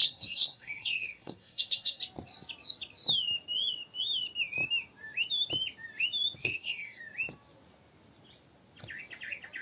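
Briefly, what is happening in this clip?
A songbird singing: a long phrase of rapid warbling, chirping notes.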